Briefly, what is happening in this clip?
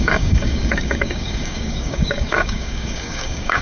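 Knife cutting a potato on a wooden board, with a few sharp clicks and knocks.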